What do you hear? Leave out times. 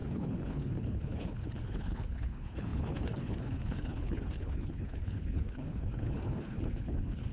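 Wind buffeting the camera's microphone as a mountain bike rides fast down a dirt trail, with a steady low rumble from the tyres and scattered clicks and rattles from the bike over bumps.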